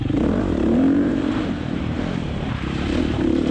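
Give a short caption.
Single-cylinder four-stroke dirt bike engine revving up and down over and over while riding, with a few clattering knocks.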